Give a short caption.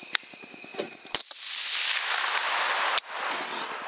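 Rifle shots and sharp cracks at uneven intervals.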